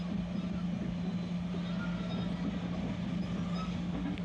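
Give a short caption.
Metro-North commuter train heard from inside the passenger car while running at speed: a steady rumble of wheels on the track with a constant low hum.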